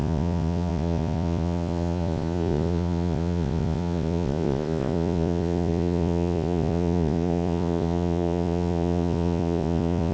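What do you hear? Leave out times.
Cessna F152's four-cylinder Lycoming engine and propeller droning steadily in flight, heard from inside the small cabin.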